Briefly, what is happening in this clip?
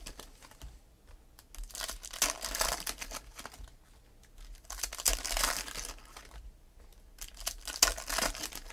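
Foil trading-card pack wrappers being torn open and crinkled by hand.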